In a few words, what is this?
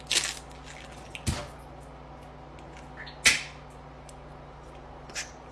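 joint cracking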